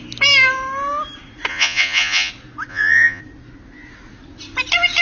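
Rose-ringed parakeet calling: a drawn-out, meow-like call about half a second in, then a quick run of about five sharp clicks, a short falling note, and a fast series of short chirps near the end.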